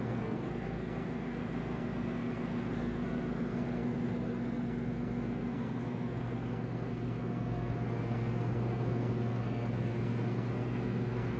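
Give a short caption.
Toro riding lawn tractor's engine running steadily at an even speed while it mows grass.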